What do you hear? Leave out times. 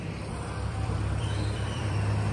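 Street traffic.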